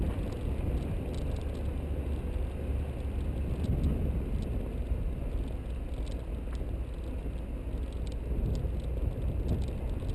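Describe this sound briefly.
Car rolling down a rough dirt and gravel track: a steady low rumble from the tyres and body on the uneven surface, with a constant patter of small clicks and rattles from loose stones and the car shaking.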